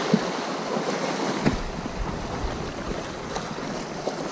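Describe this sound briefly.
Sea surf washing steadily against the shore.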